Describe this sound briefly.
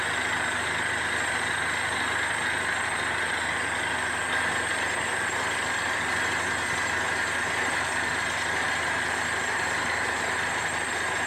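Truck-mounted borewell drilling rig drilling a water well: its engine and air compressor are running steadily while compressed air blows rock dust out of the borehole. This makes a loud, even rushing noise that does not change.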